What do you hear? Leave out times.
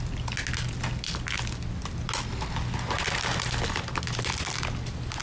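Glued-on rhinestone layer being peeled off skin and crumpled in the hands: irregular crisp crinkling and clicking of the stones and their backing.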